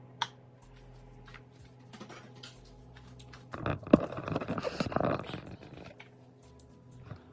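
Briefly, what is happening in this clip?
Kitchen handling noise close to the microphone: a light click.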